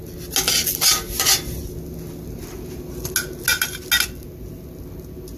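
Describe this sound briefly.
Spatula scraping and clicking against a hot dosa pan in several short bouts as a dosa is loosened and turned, over a faint sizzle.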